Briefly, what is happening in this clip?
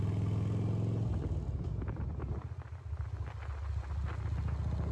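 Harley-Davidson touring motorcycle's V-twin engine running under way, heard from the rider's seat.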